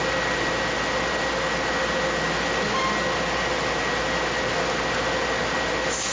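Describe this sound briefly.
Tanaka 6 kW laser cutting machine running with a steady hum and a whine.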